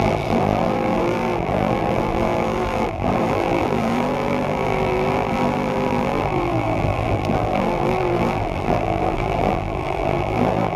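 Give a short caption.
A 900 hp Trophy Truck engine heard from inside the cab under hard throttle. The revs climb, drop sharply and climb again over and over as the truck accelerates, shifts and lifts through the track's turns.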